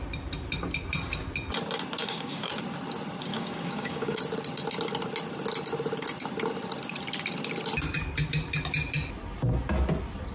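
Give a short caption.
Eggs being beaten with a metal fork in a glass dish.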